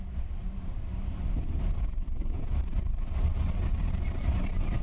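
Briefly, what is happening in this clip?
Low, steady rumble of a Scania coach's engine and tyres heard from inside the cabin as it drives through a road tunnel.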